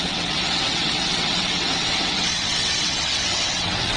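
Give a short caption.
Band sawmill running steadily as joar wood is sawn: a low, even drone from the machine's drive under a constant high hiss from the running blade.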